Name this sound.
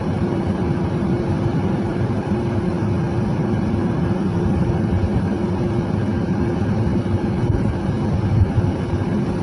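machine hum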